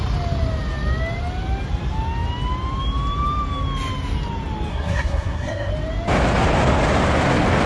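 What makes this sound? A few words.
siren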